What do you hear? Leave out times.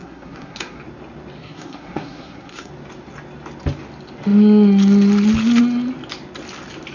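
Close-miked eating: scattered crunches and smacks of chewing on pickles and sandwiches.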